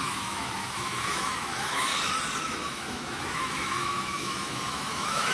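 Electric motors of slot cars whining on the track, their pitch rising and falling every second or two as the cars speed up and slow down.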